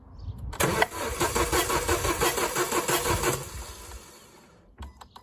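Renault Scenic four-cylinder petrol engine turned over on the starter motor for about three seconds with its plugs and coils out, giving an even pulsing as each piston pumps against the compression gauge. This is cranking for a compression test. It is followed by a few sharp clicks.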